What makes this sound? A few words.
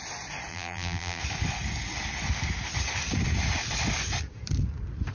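spray paint can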